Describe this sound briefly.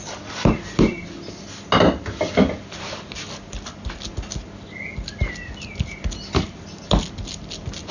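Hands scooping wet papier-mâché pulp out of a bowl and packing it into a plastic tub: soft handling and scraping noises, with a few sharp knocks of the tub.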